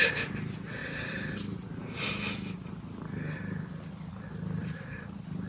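Domestic cat purring close by: a steady low rumble that swells and eases about once a second with its breathing.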